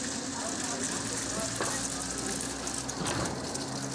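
Steady mechanical hum under a crackling hiss, from a trailer-mounted fairground ride folding its panels shut.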